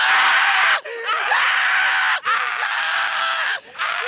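A person screaming in three long, loud, high-pitched cries, each about a second long, with brief breaks between them.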